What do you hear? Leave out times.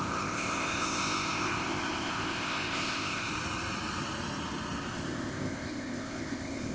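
RC model jet's K-100 turbine engine running steadily: a rushing exhaust with a thin, high, steady whine.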